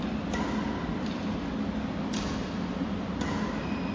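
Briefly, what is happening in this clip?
Badminton rackets hitting a shuttlecock in a rally.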